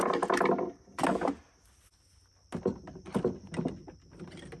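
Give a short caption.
A run of wooden thunks, knocks and clatter as a chainsaw and hand tools are set down into a wooden carrier box, in about five separate bouts.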